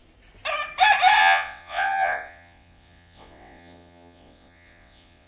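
Rooster crowing once, a loud cock-a-doodle-doo of a short first note, a long held note and a falling last note, starting about a second in.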